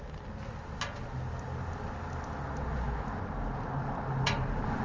rain gutter, tyrševa - night rain traffic